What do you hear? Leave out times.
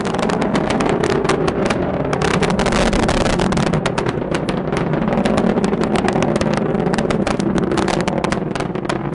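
Falcon 9 rocket in powered ascent under its first-stage Merlin engines: a steady, loud roar with a dense crackle running through it.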